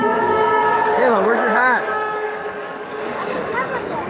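Children's voices yelling and cheering in long held shouts that waver in pitch, dropping off after about two seconds, followed by scattered shorter yells.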